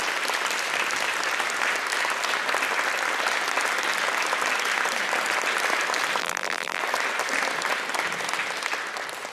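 Audience applauding, a steady mass of clapping that dies away near the end.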